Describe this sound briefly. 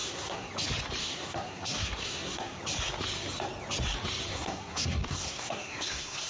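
MG-HC60 double-wall paper cup machine running at production speed: a steady, regular clatter of mechanical clicks and knocks over a low hum.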